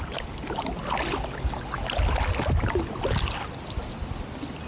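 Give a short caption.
Double-bladed kayak paddle strokes.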